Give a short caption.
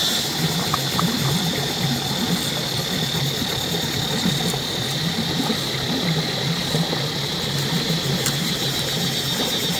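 Steady high-pitched insect chirring over the low, even rush of a shallow stream.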